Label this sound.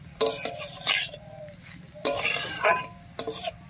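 spatula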